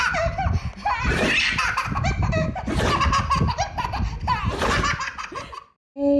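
A baby laughing hard in repeated belly laughs, one burst after another, cutting off abruptly shortly before the end.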